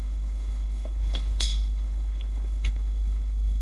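Light metallic clicks from the removed drum-brake shoe assembly and its springs as it is handled: two sharp clicks about one and a half seconds in, then a couple of faint ticks, over a steady low hum.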